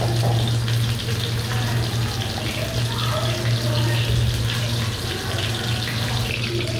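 Hilsa fish tail pieces frying in hot mustard oil in a pan: a steady sizzling hiss with fine crackle, over a low steady hum.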